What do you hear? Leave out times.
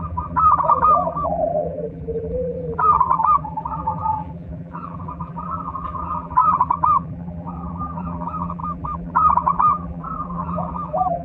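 Zebra dove (perkutut) cooing.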